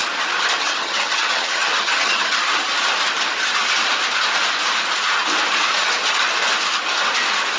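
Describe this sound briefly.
Steady rain falling: an even hiss of drops, dotted with many small ticks of individual drops.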